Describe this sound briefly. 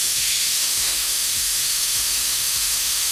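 Bath tap running water into a bathtub.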